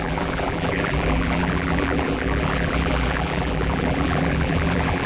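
Vehicle engine running as it drives along a muddy dirt track, with a steady hiss of tyres and wind over it. The engine hum becomes steadier and louder about half a second in.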